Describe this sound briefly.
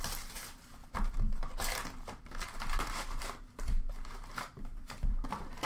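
A 2020-21 Upper Deck Series 2 hockey retail box being torn open by hand and its card packs being handled and unwrapped, with irregular bursts of tearing and wrapper crinkling.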